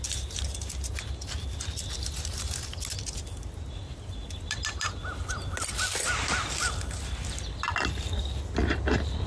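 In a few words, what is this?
handling sounds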